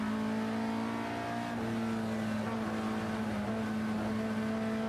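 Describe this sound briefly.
Škoda 130 LR race car's rear-mounted four-cylinder engine at high revs, heard from inside the cabin.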